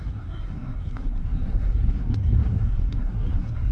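Low, steady rumble of a car driving slowly over a rough gravel road, heard from inside the cabin: engine and tyre noise, growing a little louder about a second in, with a few faint ticks.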